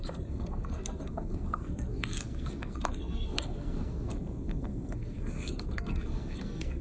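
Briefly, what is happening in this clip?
Baby macaque biting and chewing strawberries: a run of short, sharp mouth clicks and smacks over a steady low background noise.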